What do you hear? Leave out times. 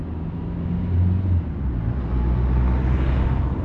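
Street traffic: motor vehicles passing over a steady low rumble.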